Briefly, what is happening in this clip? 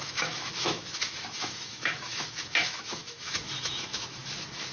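Dough being kneaded by a hand in a plastic glove: a continuous crinkling and crackling of the glove.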